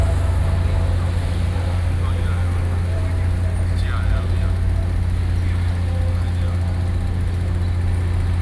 Gangdong Rd., Wanli Dist., New Taipei City - Fishing port